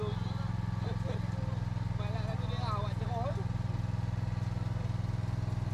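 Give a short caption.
An onboard engine on a small fishing boat running steadily at a constant speed, a low, even drone that does not change throughout, with faint voices in the background.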